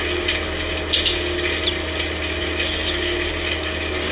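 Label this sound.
bird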